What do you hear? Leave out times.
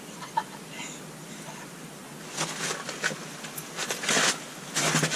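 Handling sounds of a freshly caught whitefish and ice-fishing gear.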